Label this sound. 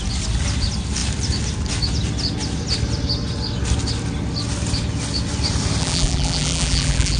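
chirping animal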